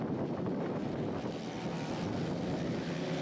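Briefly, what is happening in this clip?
A pack of 150 cc dirt-track racing karts running together at race speed, many small engines overlapping. Their pitch rises and falls as the karts accelerate down the straight and lift through the corners.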